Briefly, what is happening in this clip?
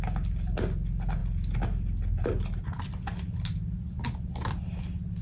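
German shorthaired pointer gnawing an air-dried whole pig foot: irregular crunches and wet chewing and licking.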